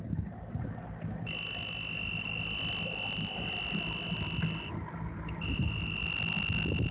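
Testo 755-2 meter's built-in beeper sounding a steady, high-pitched beep while its leads are on two live line-side legs of a three-phase contactor during a phase rotation test. The beep starts about one and a half seconds in, breaks off briefly a little past the middle, then resumes. A low hum and a few handling knocks lie underneath.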